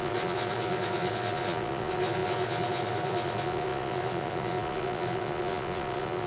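A garlic clove rubbed on the fine face of a metal box grater: quick repeated rasping strokes with a brief pause about one and a half seconds in. Under it, a steady hum from a running kitchen appliance.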